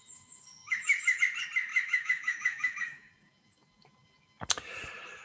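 Green woodpecker giving its laughing 'yaffle' call: a run of about fifteen quick ringing notes, about seven a second, lasting two seconds. A sharp click follows near the end.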